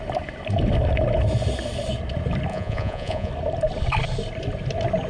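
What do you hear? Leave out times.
Scuba regulator exhalation bubbles, heard underwater.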